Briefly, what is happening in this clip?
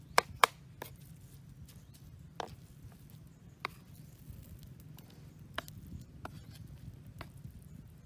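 Large kitchen knife chopping minced pork on a wooden cutting board.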